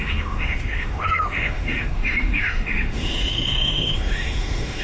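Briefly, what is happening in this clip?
Riverside chorus of frogs and birds.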